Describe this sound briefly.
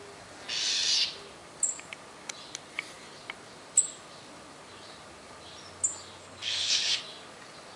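A bird in the tree calling.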